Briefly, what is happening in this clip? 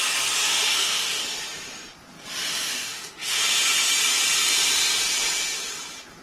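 A person inflating a vinyl inflatable toy airplane by mouth.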